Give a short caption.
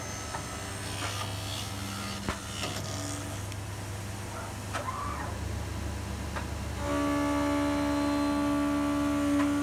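Intorex CRM rotary CNC wood lathe turning wooden workpieces, giving a steady cutting noise.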